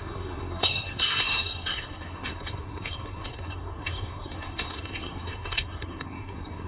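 Metal clinks and clanks of hose couplings and hydrant fittings being handled as a fire hose is connected to an above-ground hydrant. A few ringing metallic strikes come about half a second in, then scattered lighter clicks.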